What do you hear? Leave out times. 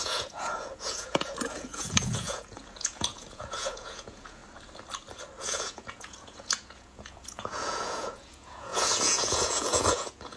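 Close-miked mouth noises of eating hot soup noodles: several long breathy slurps.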